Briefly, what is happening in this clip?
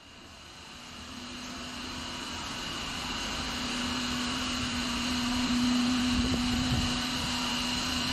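MEMU electric train pulling out of a platform.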